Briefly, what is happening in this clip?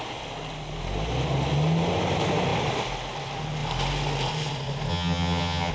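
Jeep Wrangler YJ engine revving up and easing off several times as the Jeep churns through a mud pit, with muddy water splashing and sloshing around the tyres.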